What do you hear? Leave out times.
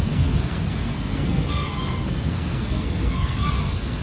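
Heavy rain falling steadily with a low thunder rumble underneath.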